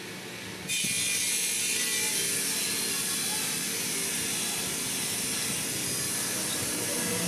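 A loud, steady hiss starts abruptly about a second in and holds on evenly.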